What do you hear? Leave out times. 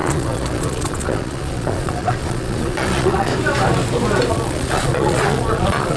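Rolled egg omelette sizzling in oil in a non-stick frying pan. A metal slotted spatula scrapes and clicks against the pan now and then as the roll is turned and pressed.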